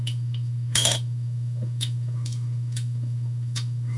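Drinking from a glass ramune bottle with a marble in its neck: a handful of short clicks and swallowing sounds, the loudest about a second in, over a steady low hum.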